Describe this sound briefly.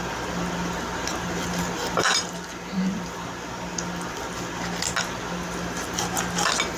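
Kitchen knife knocking and clinking against a ceramic plate while raw chicken breast is cut into strips: three sharp clinks.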